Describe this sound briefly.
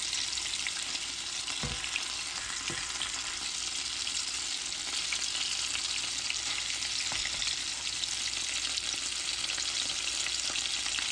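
Vegetable oil sizzling steadily around two biscuit-dough fried pies in a cast iron skillet.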